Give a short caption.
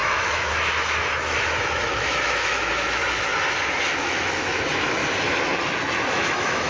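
Blue Angels F/A-18 Hornet jets passing overhead: a loud, steady jet roar with slow sweeping changes in pitch as they pass.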